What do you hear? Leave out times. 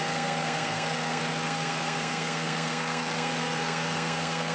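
BMW car engine idling.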